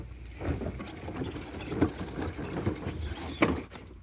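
A hollow plastic ride-on toy car (a Little Tikes Cozy Coupe) being pushed along by hand over the ground, its body and plastic wheels rattling and knocking irregularly, with sharper knocks about two seconds in and just before the end.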